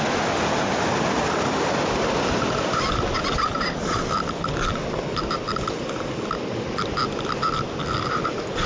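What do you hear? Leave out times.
Fast river water rushing steadily.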